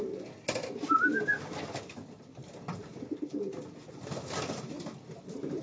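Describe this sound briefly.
Racing pigeons cooing over and over in a small loft, in low warbling phrases.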